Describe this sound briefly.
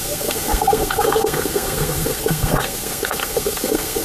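Muffled underwater sound picked up through an action camera's sealed waterproof housing: a low rumble of moving water that swells and fades, scattered with many irregular sharp clicks and crackles.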